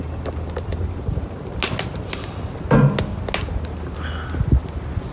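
Wood fire crackling in a fire pit: scattered sharp pops and snaps, with a few louder ones about one and a half and three seconds in.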